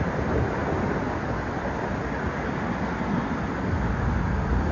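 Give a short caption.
Outdoor street noise: wind on the microphone, an uneven rumble, mixed with passing traffic.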